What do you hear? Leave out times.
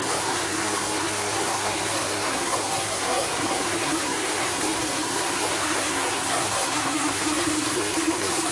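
PRD crawler drilling rig running steadily.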